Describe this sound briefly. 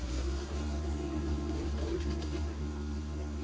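An engine running steadily with a deep hum.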